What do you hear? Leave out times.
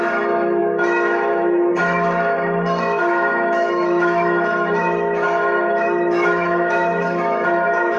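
Full peal of four swinging church bells, tuned D-flat, B-flat, A-flat and F from smallest to largest, their strokes overlapping in a dense, unbroken jangle over the deep hum of the largest bell.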